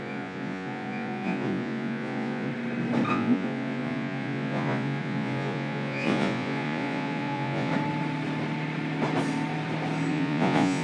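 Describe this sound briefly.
Running sound inside a JR 103-series (103-1500) electric motor car: a steady low hum from the traction motors and gearing.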